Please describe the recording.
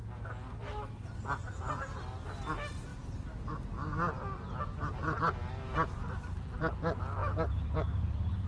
Soundscapes > Nature
A recording at Wolseley nature Reserve.